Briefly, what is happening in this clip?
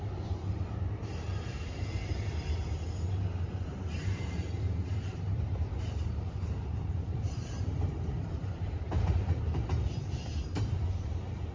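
Double-stack intermodal freight train rolling past, its steel wheels making a steady low rumble on the rails.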